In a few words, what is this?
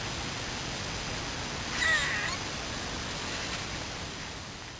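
ambient noise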